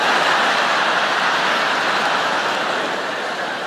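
Large theatre audience laughing and applauding after a punchline. It swells at the start, holds, and eases slowly near the end.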